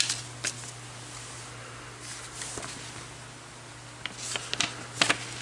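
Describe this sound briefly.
Paper rustling and crinkling with light clicks and taps as sticker paper is handled.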